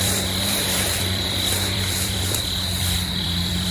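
Steady chorus of insects calling in the grass, with a low steady hum underneath.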